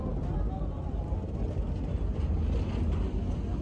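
Steady low rumble of a docked passenger ferry's diesel engines running, with other passengers' voices faint behind it.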